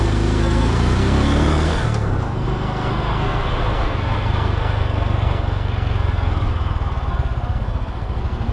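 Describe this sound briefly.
Honda Super Cub C125's single-cylinder four-stroke engine and exhaust while riding, the engine note rising several times as the bike accelerates through the gears, with wind rushing past in between.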